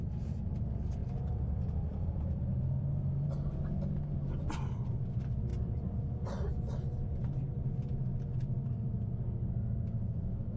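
Bus running on the road: a steady low engine and road rumble with a faint whine that drifts slowly in pitch, and two brief clatters a little past four and six seconds in.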